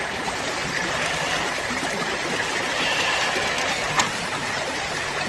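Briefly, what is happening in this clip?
Shallow creek water running over rocks in a steady rush, with a few short knocks and scrapes scattered through it.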